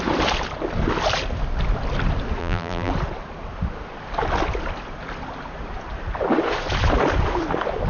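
Spring runoff water rushing and splashing, with wind rumbling on the microphone; the water noise surges unevenly and is loudest about seven seconds in.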